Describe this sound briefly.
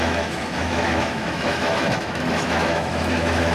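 Rail vehicles running on track, with a loud steady mechanical hum and wheel noise.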